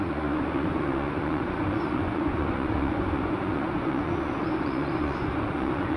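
Electric sewing machine running steadily as it stitches fabric.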